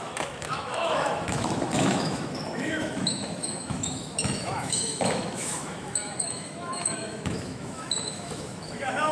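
Basketball game in a gym: a ball dribbled on the hardwood court, sneakers squeaking in short high chirps, and voices from the crowd and players, with a voice rising about half a second in and again near the end, all echoing in the hall.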